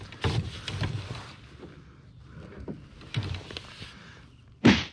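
Rustling and knocking of gear being handled in a kayak, in two stretches, with a short loud thump just before the end.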